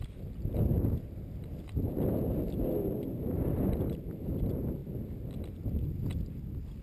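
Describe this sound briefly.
Wind buffeting the camera's microphone as a low, uneven rumble, with the swish of footsteps through tall dry grass.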